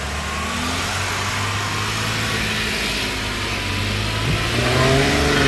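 Jeep Wrangler's engine pulling it slowly up a steep dirt slope. The engine grows louder about four and a half seconds in, its note rising and falling near the end.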